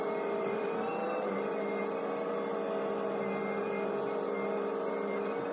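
Hitachi ZX125W wheeled excavator's engine and hydraulics running steadily under load, heard from inside the cab, with a brief rise in pitch about a second in as the hydraulics take up load.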